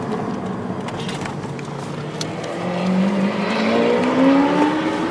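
Lamborghini Aventador Roadster's V12 exhaust: a low steady rumble, then about two and a half seconds in it gets louder and rises steadily in pitch as the car accelerates.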